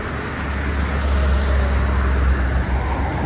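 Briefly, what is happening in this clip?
Road traffic on a wet street. A vehicle passes close.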